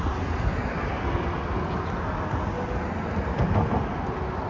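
Steady low wind rumble on the microphone of a moving rider.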